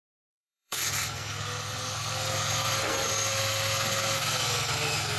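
Silence for about a second, then a steady engine hum whose pitch holds and then falls slowly over the last second or so, with a single knock about one and a half seconds in.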